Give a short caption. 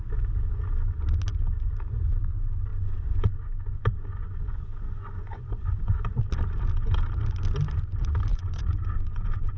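Wind buffeting the microphone of a camera mounted at the masthead of a sailing dinghy: a loud, steady low rumble.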